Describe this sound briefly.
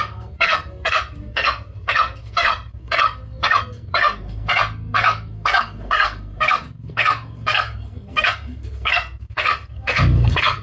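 Green junglefowl calls played as a hunting lure.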